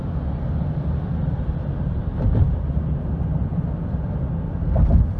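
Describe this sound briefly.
Steady low rumble of a moving vehicle, swelling slightly a few times.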